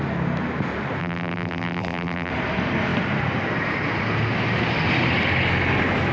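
Steady rushing street noise along a residential road, swelling about four and a half seconds in and easing off near the end, with a small click about half a second in.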